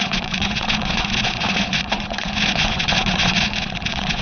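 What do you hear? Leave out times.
Off-road motor vehicle's engine running steadily under load along a rough rocky trail, with frequent knocks and rattles from stones and the chassis.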